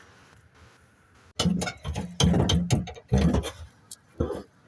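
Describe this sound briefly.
Metal tool handling.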